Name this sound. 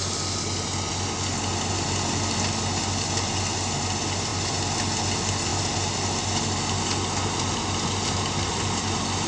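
farm machinery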